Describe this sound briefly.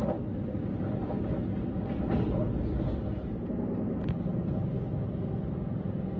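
Passenger train running, heard from inside the carriage: a steady rumble of the wheels on the track with a faint steady hum and a few light ticks.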